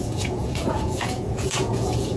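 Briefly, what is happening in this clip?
A CD and its case being handled: a few light clicks and taps.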